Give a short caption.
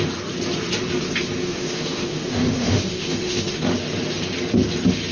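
Water running steadily from a handheld shower head as a dog is rinsed in a plastic tub.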